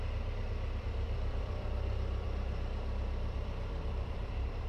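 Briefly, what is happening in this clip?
Forklift engine running steadily while it lifts a hay end roller off a flatbed and carries it away.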